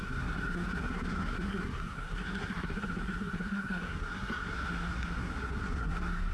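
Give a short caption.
GS dual-sport motorcycle engine running steadily at low road speed, heard from the bike itself.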